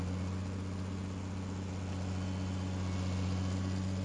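Diesel engine of a Tata Hitachi EX130 crawler excavator running at a steady speed, heard up close.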